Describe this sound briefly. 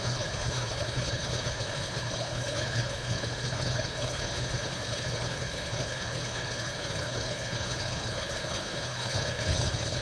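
Whitewater of a river standing wave rushing in a steady, unbroken roar.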